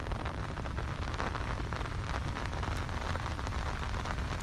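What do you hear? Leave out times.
Steady heavy monsoon rain: a dense, even hiss of falling rain with many small drop impacts, over a low rumble.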